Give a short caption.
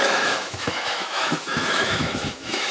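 A person breathing hard close to the microphone, in uneven heavy breaths, with rustling and handling noise.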